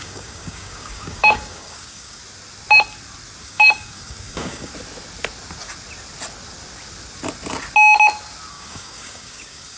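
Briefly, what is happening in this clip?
Metal detector giving short target beeps as it passes over buried metal.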